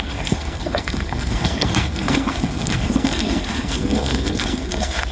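American Staffordshire Terrier eating raw minced beef from a tray: faint wet clicks and smacks of licking and chewing. A low cooing sound runs underneath from about two to four and a half seconds in.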